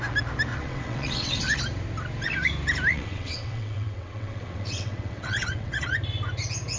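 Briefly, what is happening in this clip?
Cockatiels chirping in short, sharp calls, scattered through the whole stretch and now and then in quick runs of several, with some calls sweeping upward. A steady low hum runs beneath.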